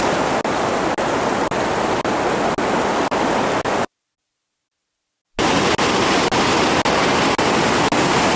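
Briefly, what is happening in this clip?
Steady rushing of white water through river rapids and over boulders.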